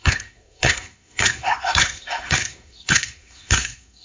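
A hammer striking a short wooden stake and driving it into garden soil: seven sharp, evenly paced blows, a little under two a second.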